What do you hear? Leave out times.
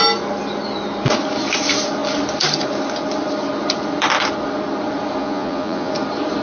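Metal parts and tools clinking and clattering as they are handled on a workbench: scattered short knocks and brief clatters.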